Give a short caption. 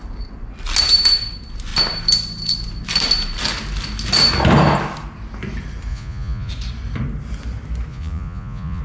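Metal tools and engine parts handled on a bare engine block.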